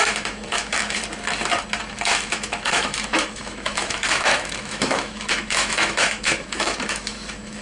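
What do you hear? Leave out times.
A green 260 latex modelling balloon being twisted and folded by hand: a string of short, irregular squeaks and rubbing noises from the latex.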